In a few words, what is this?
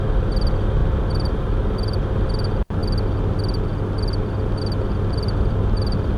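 cricket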